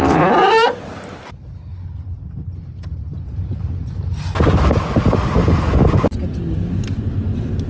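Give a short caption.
A car being driven, heard from inside.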